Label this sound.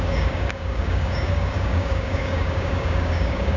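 diesel locomotive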